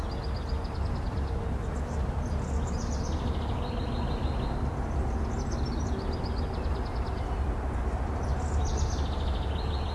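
A songbird repeatedly sings a short, high, rapid trill that steps down from a higher series of notes to a lower trill, several times over, against a steady low rumble of background noise.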